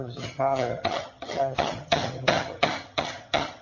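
Cucumber being slid back and forth over a handheld plastic vegetable slicer, in an even run of strokes about two or three a second.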